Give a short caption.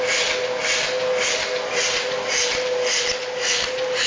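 Capsule rectifier station of a Schaefer Technologies LF-10 semi-automatic capsule filler running while it loads empty capsules into a size 00 filling ring.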